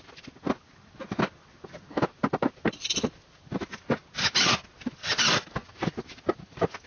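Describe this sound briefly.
Scattered clicks, knocks and clatter of hand tools and wooden cabinet parts being handled and set down.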